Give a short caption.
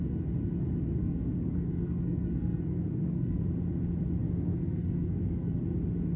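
Steady cabin noise of a Boeing 737-800 in flight, heard from a window seat over the wing: a loud, even low rumble of its CFM56-7B engines and the airflow.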